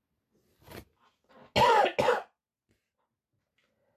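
A person coughing: a faint short sound about a second in, then two loud coughs in quick succession about two seconds in, the first the louder.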